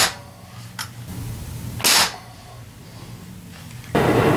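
Two shots from a tuned .177 Ruger Air Magnum break-barrel spring-piston air rifle, each a sharp, short crack, about two seconds apart.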